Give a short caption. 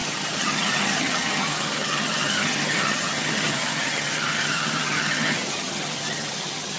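Hot-water pressure washer with a vacuum recovery system running: a steady rushing hiss over a low hum.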